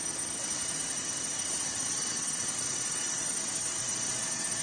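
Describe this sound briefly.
Home-built gas-fired fluid bed coffee roaster running: a steady rush of blower air with a high, steady whine over it.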